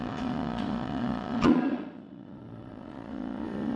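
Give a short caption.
Hydraulic shop press running with a steady hum while its ram pushes a bearing out of a cast-iron baler gear.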